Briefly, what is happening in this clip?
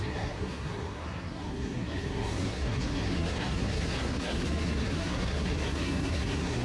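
Freight cars of a Norfolk Southern train rolling past: a steady rumble and clatter of steel wheels on rail.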